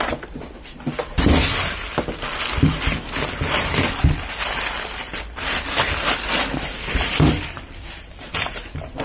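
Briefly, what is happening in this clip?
Clear plastic bag crinkling and rustling as a corded electric drill is unwrapped, in two long stretches with a quieter spell of scattered clicks and knocks from plastic cases being handled in between.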